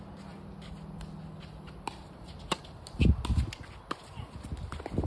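Tennis court sounds: scattered sharp clicks of the ball being hit or bouncing, and footsteps on the court, over a steady low hum that stops about three seconds in. At that point comes a loud low thump, with a smaller one near the end.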